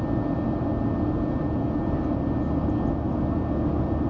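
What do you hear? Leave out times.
Boeing 737-800's CFM56-7B turbofan running steadily during the climb after takeoff, heard inside the cabin: a deep rumble with several steady whining tones above it.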